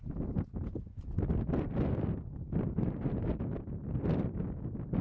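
A single shot from a CZ 550 Lux bolt-action rifle in .308 Winchester, about four and a half seconds in, a sharp crack with a short tail. Steady wind noise rumbles on the microphone throughout.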